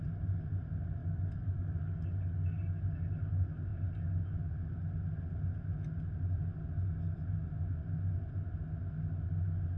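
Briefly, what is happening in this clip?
Steady flight-deck noise inside an Airbus A330-200 on approach: an even low rumble of air and engines.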